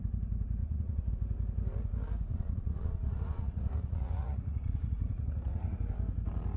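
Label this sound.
ATV engine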